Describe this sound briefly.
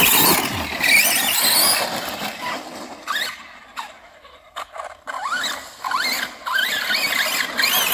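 Arrma Kraton 4S RC truck's brushless motor and drivetrain whining, the pitch rising and falling as it accelerates hard and brakes.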